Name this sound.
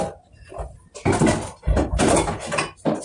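sink tap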